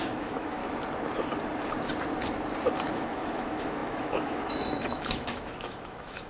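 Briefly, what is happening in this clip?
A person slurping a forkful of spicy instant noodles.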